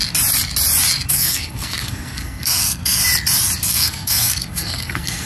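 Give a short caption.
Aerosol can of Dupli-Color vinyl and fabric paint hissing in a string of short bursts as it sprays a white coat onto a vinyl boat seat cushion.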